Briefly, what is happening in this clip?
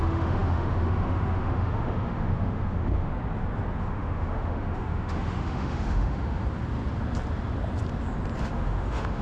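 Road traffic on a city street: a steady low rumble of engines and tyres.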